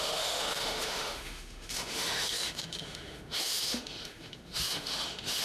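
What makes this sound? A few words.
curtain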